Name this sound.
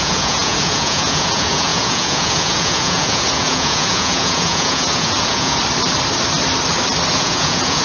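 waterfall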